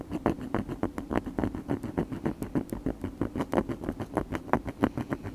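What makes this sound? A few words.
ear pick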